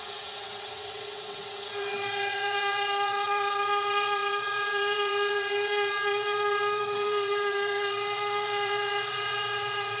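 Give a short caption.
DeWalt router running at high speed on a desktop CNC machine, cutting a shallow design into a hardwood cutting board: a steady, high-pitched whine throughout, growing louder and higher in three long stretches.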